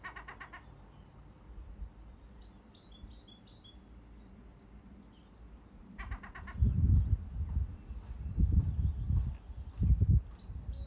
Soundscapes > Nature
Seagull and birds chirping in the garden
This was recorded in Anglesey North Wales on the coast in the garden on a Spring afternoon with birds and seagulls in the background.
birds, botanical, field-recording, seagulls